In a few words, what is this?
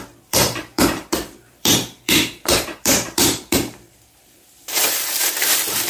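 dough, plastic bag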